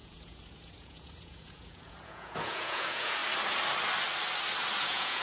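Ruwac Flood Pro industrial wet extraction vacuum sucking standing water through its floor wand: a loud, steady hiss of air and water at the nozzle that starts abruptly about a third of the way in. Before that there is only a faint low rumble.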